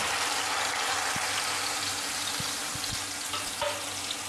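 Marinated leg of lamb sizzling as it is laid into hot oil and fried onions in an aluminium pressure cooker. The sizzle is loudest at the start and slowly eases, with a few faint knocks of the meat against the pot.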